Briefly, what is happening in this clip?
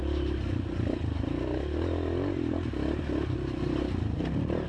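Honda CRF230 trail bike's single-cylinder four-stroke engine running under throttle on a rough trail, its note rising and falling, with many knocks and rattles from the bike jolting over rocks and ruts.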